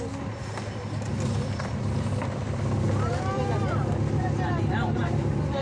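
Cummins ISL9 diesel engine of a NABI 416.15 transit bus, heard from inside the bus, running with a steady low drone that grows louder about halfway through.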